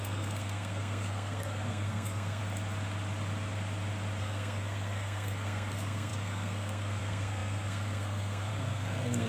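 A steady low hum under an even hiss, with faint scattered ticks as a plastic-wrapped WiFi repeater is turned over in the hands.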